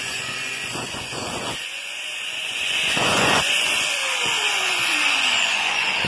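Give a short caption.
Angle grinder with a cutting disc cutting through a 2-inch steel pipe.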